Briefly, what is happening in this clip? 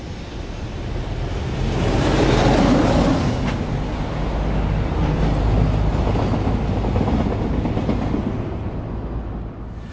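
Freight train hauled by an electric locomotive approaching out of a tunnel.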